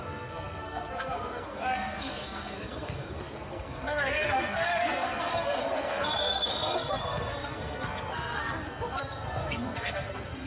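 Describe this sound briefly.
Men's volleyball rally in a large sports hall: players shouting and calling to each other, with sharp knocks of the ball being struck and landing on the court. The hall echoes.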